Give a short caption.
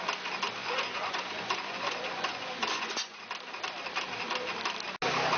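Antique single-cylinder hit-and-miss engine running, belt-driving a wooden-tub ice cream churn. It makes a steady rapid clicking, with a heavier firing pop only every couple of revolutions as it coasts between power strokes.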